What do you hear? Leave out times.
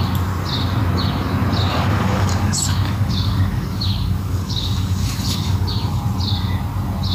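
A small bird chirping over and over.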